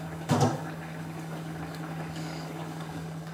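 A pot of cauliflower and potato curry simmering on an electric stove under a steady low hum, with one short clatter about half a second in.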